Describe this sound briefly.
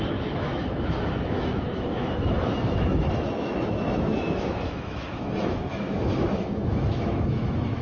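Twin-engine jet airliner climbing out overhead just after takeoff: a steady engine roar that builds slowly, with a high whine that falls in pitch as the plane passes over.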